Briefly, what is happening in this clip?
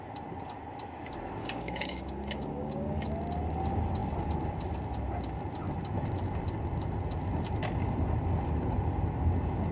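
Road noise inside a moving car's cabin: a steady low rumble of engine and tyres.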